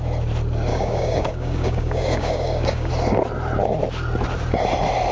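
Ski-Doo two-stroke E-TEC snowmobile engine running steadily at a low, even pitch while the sled creeps over packed snow, with a hiss from the track and snow.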